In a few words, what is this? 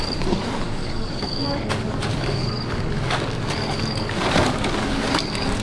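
insect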